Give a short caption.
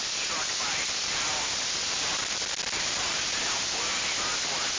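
A man's voice on the International Space Station's narrow-FM amateur-radio downlink at 145.800 MHz, received by a software-defined radio, faint and broken under heavy static and too weak to follow.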